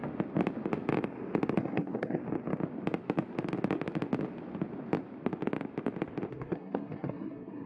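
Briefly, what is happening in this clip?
Fireworks display.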